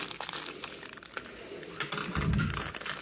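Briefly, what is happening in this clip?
Thin clear plastic bags of small plastic puzzle pieces crinkling and rustling as fingers handle and open them, in irregular crackles.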